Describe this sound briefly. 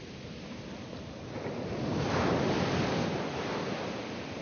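Small waves breaking at the shoreline and washing up over sand.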